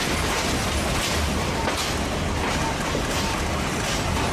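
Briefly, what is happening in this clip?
Metre-gauge passenger train running, heard from the open doorway of a coach.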